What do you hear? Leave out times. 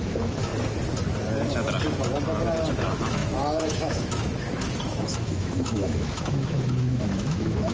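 Low murmur of a packed crowd, with soft shuffling steps of the bearers carrying the procession float slowly forward.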